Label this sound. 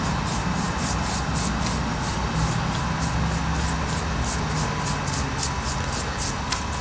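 paintbrush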